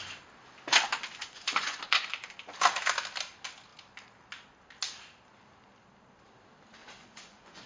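Footsteps crunching over debris on a floor: a run of sharp crunches and clicks that stops about five seconds in.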